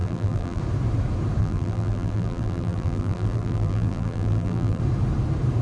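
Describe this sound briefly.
A car on the move, with a steady low rumble of engine and road noise.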